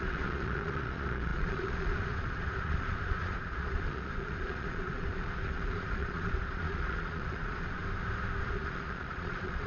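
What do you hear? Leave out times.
Honda sport motorcycle cruising at steady freeway speed: a constant engine drone under heavy wind rush on a helmet-mounted microphone.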